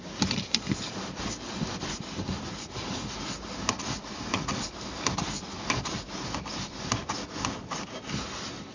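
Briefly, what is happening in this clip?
Carbon-fibre seat heater pad rubbing and crinkling against car seat upholstery as hands work it down inside the seat backrest: a continuous scratchy rustle with frequent small crackles.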